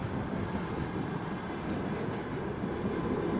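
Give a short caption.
Passenger coaches of a long-distance train rolling past close by: a steady rumble of wheels on rails.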